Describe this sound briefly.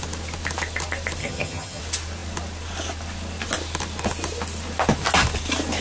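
A cat batting a small ball toy around a concrete floor: scattered light taps and rattles.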